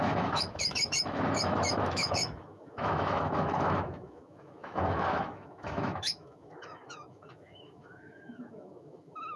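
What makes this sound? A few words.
lovebird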